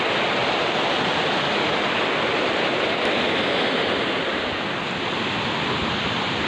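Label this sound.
stream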